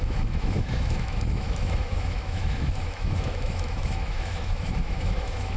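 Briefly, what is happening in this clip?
Wind rumbling steadily on the microphone of a handlebar-mounted camera on a moving road bike.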